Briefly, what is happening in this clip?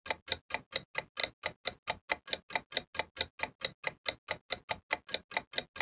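Steady clock-like ticking from a countdown timer program, rapid evenly spaced ticks that never change in pace.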